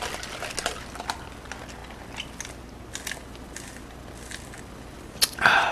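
Close-miked sipping of a fountain drink through a straw from a paper cup, with small clicks and crackles from the cup being handled, then a short breathy burst near the end as the cup comes down.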